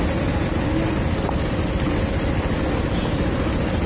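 Motorcycle engines running steadily at low speed, a continuous engine noise strongest in the low end. One short sharp click about one and a half seconds in.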